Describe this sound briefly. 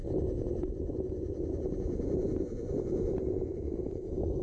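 Muffled, low rumble of an RC scale truck driving along a gravel creek bed, heard through a camera submerged underwater, with a few sharp clicks.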